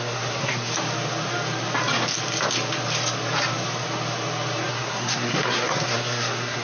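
Metal utensils and dishes clinking and scraping, in irregular clusters of sharp clinks, over a steady low hum.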